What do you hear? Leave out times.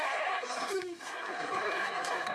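Black howler monkeys roaring.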